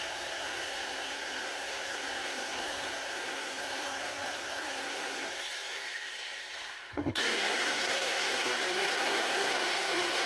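Makita jigsaw running with its blade held against a coated board in an attempt to plunge-cut without a pilot hole; the blade only scratches the coating. The saw runs steadily, stops briefly about two-thirds of the way through, then starts again and runs on a little louder, the footage sped up to double speed.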